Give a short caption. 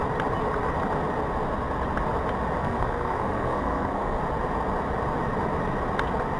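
Steady road and engine noise of a moving car.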